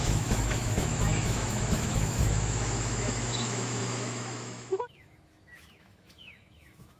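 A steady loud hiss with a low hum cuts off abruptly about four and a half seconds in. After it comes quiet outdoor ambience with a few faint, short bird chirps.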